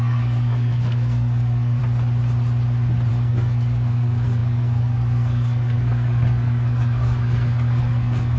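A steady low hum, with faint, irregular scratching of a mechanical pencil drawing on paper.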